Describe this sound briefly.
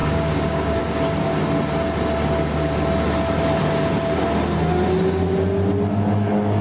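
Cabin noise of a BAe Jetstream 31's Garrett TPE331 turboprop engines, heard from a seat beside the left engine: a steady whine and drone.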